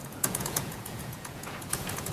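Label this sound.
keyboard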